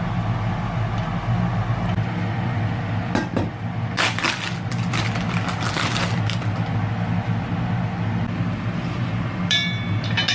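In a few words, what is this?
kitchenware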